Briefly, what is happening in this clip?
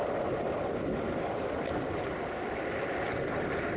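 The Sulzer diesel engine of a 060-DA (LDE 2100) locomotive running as it slowly approaches hauling an intermodal freight train.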